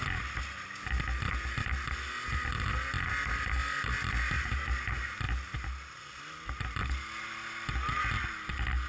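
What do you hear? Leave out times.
Yamaha FX Nitro snowmobile's four-stroke triple engine under way through deep powder, its pitch rising and falling as the throttle is opened and eased off. It drops back to a quieter lull a few times, with wind buffeting the rider's helmet-mounted microphone.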